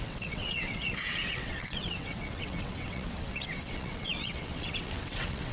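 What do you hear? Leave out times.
Outdoor park ambience: small birds chirping on and off over an insect's evenly pulsing high call and a low hum of background noise. Several sharp single clicks at uneven intervals come from a DSLR camera's shutter.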